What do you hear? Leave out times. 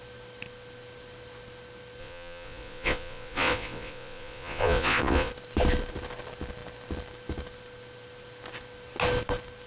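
A steady electrical hum, broken by about ten scattered sharp taps and knocks from hands handling a friendship bracelet as its knots are tied.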